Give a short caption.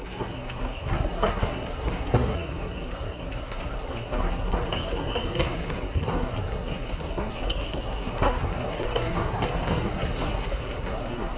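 Boxers' feet stepping and shuffling on a raised boxing-ring floor: irregular soft knocks and taps, over the steady murmur of a sports hall.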